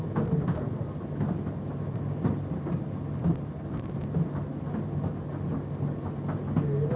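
Indesit IDC8T3 condenser tumble dryer running mid-cycle: a steady low motor hum with irregular light clicks and knocks from the turning drum.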